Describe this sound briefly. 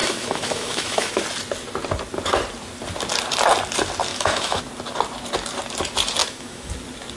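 Plastic shrink wrap being torn and crumpled off a cardboard trading-card hobby box, crinkling in irregular bursts of sharp crackles.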